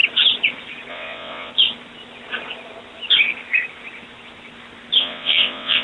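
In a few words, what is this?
birds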